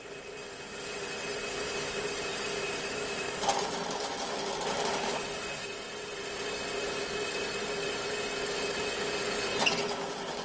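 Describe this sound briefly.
Benchtop drill press.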